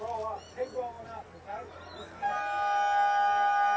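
Ground siren at an Australian football match sounding one loud, steady blast of about two seconds, starting about halfway in, signalling the end of the quarter-time break. Before it, a man's voice is heard addressing the huddle.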